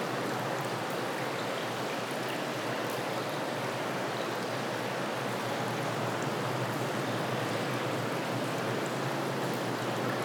Ponta Do Sol, Portugal - water inside tunnel
water dripping and flowing inside a tunnel, reveberation and resonance, church audio binaurals with zoom h4n
1 December